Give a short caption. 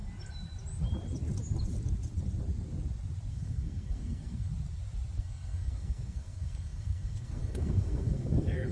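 A single shot from a barebow recurve (Gillo GT riser, Win & Win NS-G limbs).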